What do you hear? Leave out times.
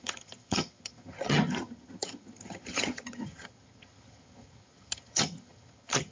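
Hands kneading and squeezing a large mass of glossy cream slime mixed with clay and makeup.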